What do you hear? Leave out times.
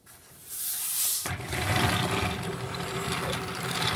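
Plastic parts of a Transformers Siege Ultra Magnus action figure clicking and clacking as it is handled and folded into truck mode.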